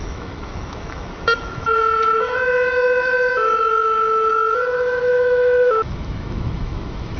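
A two-tone emergency vehicle siren switching back and forth between a low and a high note about once a second. It starts about two seconds in and cuts off suddenly after about four seconds, leaving a low rumble of wind noise.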